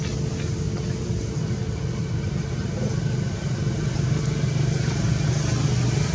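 Steady low hum of an engine running, unchanging throughout, with a couple of faint clicks right at the start.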